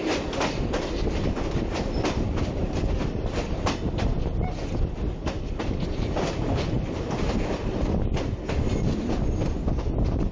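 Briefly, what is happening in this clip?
Carriage wheels of a steam-hauled passenger train clicking and clattering irregularly over the rail joints, over a steady rolling rumble, heard from an open carriage window.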